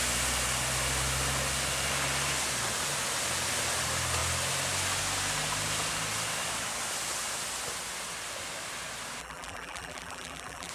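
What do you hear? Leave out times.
Floodwater rushing in a steady loud wash, with a vehicle engine running through it.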